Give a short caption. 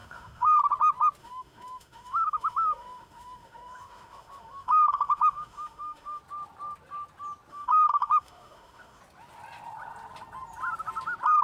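Zebra dove (perkutut) cooing.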